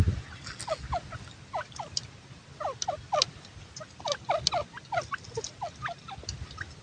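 Grey francolin giving soft, short call notes, each falling in pitch, two or three a second, faint over a low rumble.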